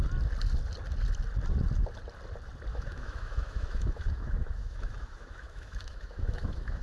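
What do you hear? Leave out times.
Wind buffeting the microphone in uneven gusts, with choppy water splashing against the bow of a kayak.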